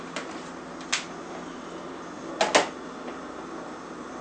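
A few light clicks and knocks, the loudest a quick double knock about two and a half seconds in, over a steady room hum.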